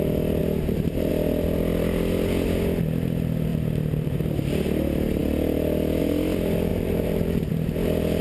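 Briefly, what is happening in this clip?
Dirt bike engine running hard under the rider, its pitch rising and falling as the throttle opens and closes through the gears, heard from a helmet-mounted camera with wind on the microphone.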